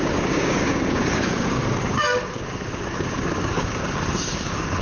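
Steady vehicle engine and road noise with one short horn toot about two seconds in, after which the sound drops a little.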